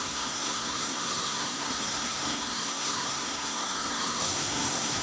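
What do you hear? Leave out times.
Sawmill machinery running steadily: a constant hiss with a steady hum.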